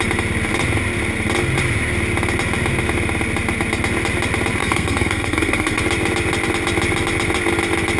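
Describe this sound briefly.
Several motocross bikes' engines running together at idle and being blipped, each short rev falling quickly back to idle, with a mechanical clatter.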